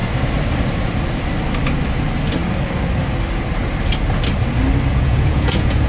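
MAN Lions City 15-metre city bus heard from the driver's cab, its diesel engine running with a steady low rumble while driving. In the last few seconds the engine note rises and grows louder as the bus pulls ahead. A few sharp clicks and rattles from the cab fall in between.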